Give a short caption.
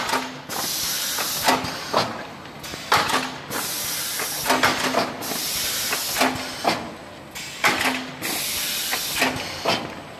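Automatic tray denesting and filling line running.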